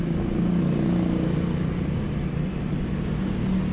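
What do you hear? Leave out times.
Motor scooter running on the move, its engine note under a steady rush of riding wind and road noise.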